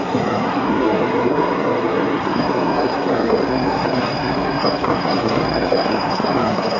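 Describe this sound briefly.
N700 series Shinkansen trains at a station platform: steady, loud running and rolling noise.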